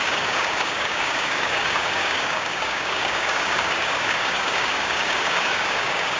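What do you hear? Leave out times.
Steady rain falling on tiled rooftops: an even, unbroken hiss that holds at the same level throughout.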